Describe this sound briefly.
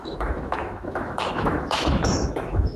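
Table tennis ball being hit back and forth in a rally.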